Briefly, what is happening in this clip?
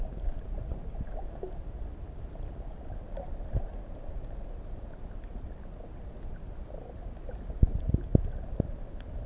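Underwater sound picked up by a snorkeler's camera: a low, faint rumble of moving water.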